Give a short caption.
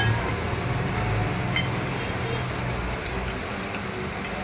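Metal fork and spoon clinking and scraping against a plate while eating.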